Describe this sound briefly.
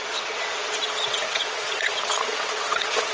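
Pencil scratching on paper while sketching.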